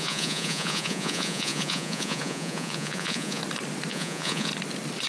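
Foil instant-coffee sachet crinkling in the hand: a run of small, irregular crackling ticks, with a louder cluster near the end.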